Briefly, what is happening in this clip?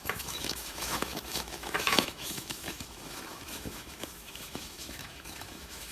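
Black nylon camera bag handled and turned over by hand: the fabric rustles and crinkles in uneven bursts.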